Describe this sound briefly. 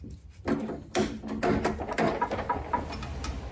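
Metal clicks and knocks from taking the drill bit out of a drill press chuck and handling it.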